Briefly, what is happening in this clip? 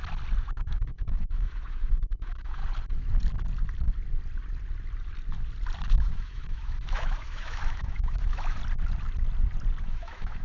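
Wind buffeting the microphone: a heavy, fluctuating low rumble, with scattered short clicks and brief rustling sounds over it.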